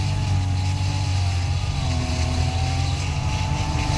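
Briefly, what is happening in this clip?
Jet ski engine running at speed, its pitch dropping and climbing back several times as the throttle is eased off and opened up again, over a steady hiss.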